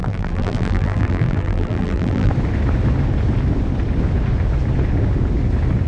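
Wind buffeting the microphone of a camera on a moving mountain bike: a steady, loud low rumble that builds about half a second in, with a few sharp clicks mixed in.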